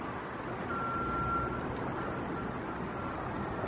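Steady low outdoor rumble of city background noise, with a thin, steady high whine that comes and goes from about a second in.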